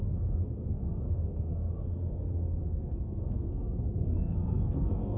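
Steady low rumble of a vehicle's engine and road noise, heard from inside the slowly moving vehicle.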